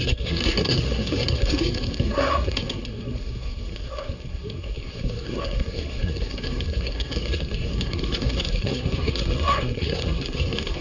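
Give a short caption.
Mountain bike riding fast down a dirt and gravel trail: the tyres and frame rumble and rattle over the rough ground while wind buffets the bar-mounted camera's microphone.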